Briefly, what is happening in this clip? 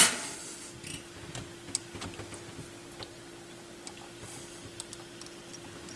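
Small clicks, taps and rustles of wiring being handled and tucked inside an open turntable chassis.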